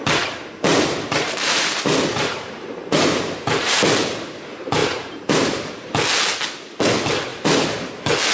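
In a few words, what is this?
fireworks cake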